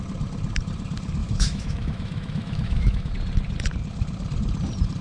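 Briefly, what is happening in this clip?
Small tiller outboard motor on an aluminium boat idling with a steady low rumble, with a few sharp knocks over it.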